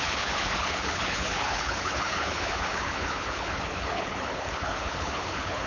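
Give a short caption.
Small waves washing onto a sandy beach, with wind buffeting the microphone and faint voices of people on the beach.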